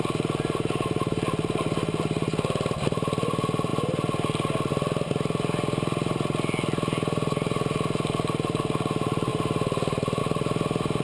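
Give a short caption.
Quarter midget race car's small engine running hard and steadily at a near-constant pitch, heard from on board the car while it laps a dirt oval.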